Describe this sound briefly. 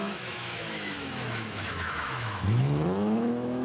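BMW E36 rally car's engine at high revs as the car slides through a turn on asphalt.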